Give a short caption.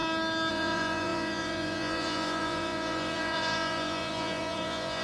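Speedboat's outboard motor running at speed, a steady engine whine held at one pitch with a ladder of overtones.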